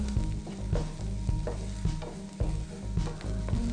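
Chopped onions and green chillies sizzling as they fry in oil in a frying pan, softening, while a wooden spatula stirs them with irregular taps and scrapes against the pan.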